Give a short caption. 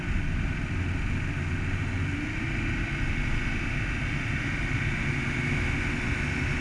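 Car driving along a road: steady engine and tyre noise.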